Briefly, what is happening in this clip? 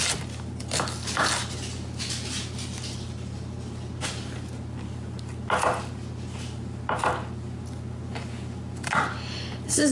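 Chef's knife chopping an onion on a wooden cutting board.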